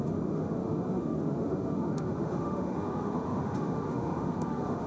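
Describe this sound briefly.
Steady cabin noise inside a Bombardier CRJ900 in flight: an even rushing hum from the airflow and the rear-mounted GE CF34 turbofans.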